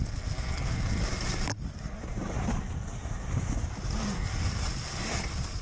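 Wind noise on the microphone while a Talaria Sting MX4 electric dirt bike rides rough forest trail, its motor nearly silent, with one sharp knock about one and a half seconds in.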